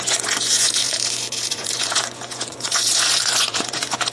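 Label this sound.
foil wrapper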